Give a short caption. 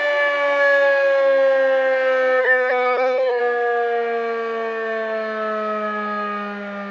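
Federal Signal 2001-SRN rotating electromechanical outdoor warning siren sounding a steady, high-pitched alert tone for its weekly test.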